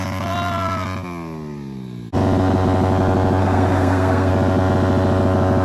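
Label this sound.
motorcycle engine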